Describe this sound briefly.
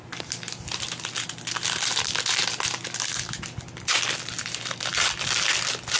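Trading-card pack wrapper being torn open and crinkled by hand.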